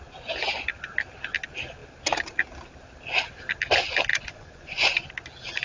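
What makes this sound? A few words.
footsteps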